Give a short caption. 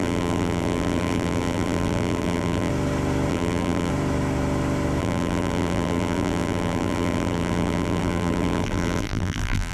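Towboat's inboard engine running steadily under way, with water rushing.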